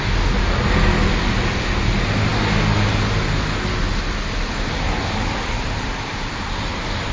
Beitou, Taipei - rainy day
Traffic noise, Sony PCM D50 + Soundman OKM II
北投區, 台北市 (Taipei City), 中華民國, 23 June 2013, 23:04